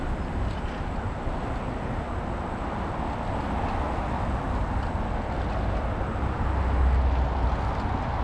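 Steady rushing noise of riding a bicycle along an asphalt path, with a deep rumble underneath and motorway traffic beyond the canal; the rumble swells briefly about seven seconds in.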